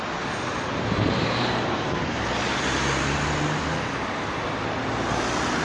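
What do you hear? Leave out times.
Road traffic around a roundabout: a steady wash of car engine and tyre noise, with low engine hums rising and fading as vehicles pass.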